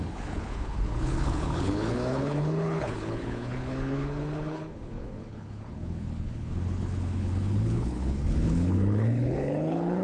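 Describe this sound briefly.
Sports cars accelerating hard away from a crossing one after another, among them an Audi R8 and two flat-six Porsches, a Boxster and a 911. Each engine rises in pitch with a short drop at every upshift.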